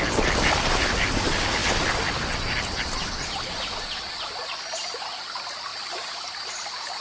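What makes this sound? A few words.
duck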